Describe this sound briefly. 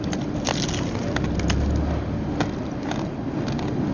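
Close-miked chewing and crunching of a mouthful of crispy pork belly and papaya salad, with scattered sharp crunches.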